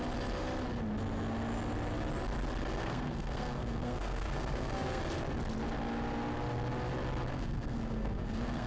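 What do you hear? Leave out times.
1975 Ford Escort Mk2's Cosworth BDA twin-cam four-cylinder engine, heard from inside the cabin, driven hard on a gravel rally stage. The revs climb and drop back again and again through gear changes and lifts.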